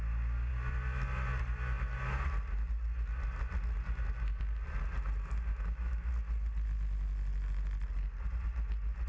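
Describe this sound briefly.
Snowmobile engine running at trail speed, heard from the sled itself over a heavy steady low rumble.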